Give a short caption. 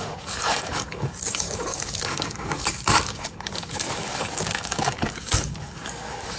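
Clear plastic packing bags crinkling as hands handle them, with sticky tape being peeled off a small bagged part. Irregular crackling with a few sharper snaps.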